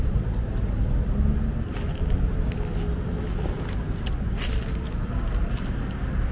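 Street traffic: cars driving by on the avenue, a steady low rumble with a few light clicks over it.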